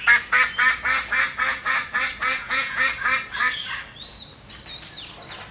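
Domestic ducks quacking in a rapid run, about four quacks a second, for about four seconds before they stop.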